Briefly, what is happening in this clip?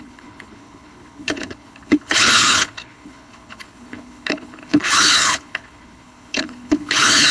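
Loud handling noise right at the nest camera as it is worked on and cleaned.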